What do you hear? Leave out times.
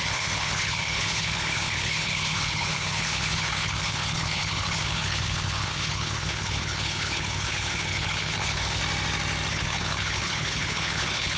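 Aprilia Tuono V4 1100 RR's 65-degree V4 engine idling steadily, with no revs.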